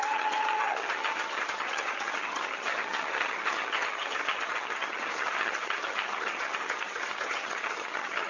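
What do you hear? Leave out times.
Theatre audience applauding steadily.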